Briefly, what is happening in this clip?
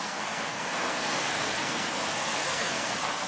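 Fountain Geyser erupting: a steady rush of water and steam jetting up and splashing back down, swelling and easing in slow surges.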